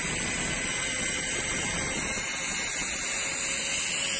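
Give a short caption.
Zip-line trolley running down a steel cable: a steady, loud whirring rush.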